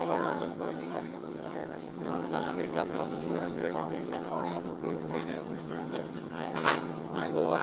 naschmarkt, vienna, austria - saturday, afternoon, walk